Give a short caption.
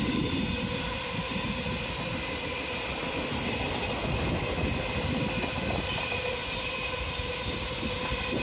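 Container wagons of a long freight train rolling past at speed, the wheels clattering over the rail joints in a continuous rumble.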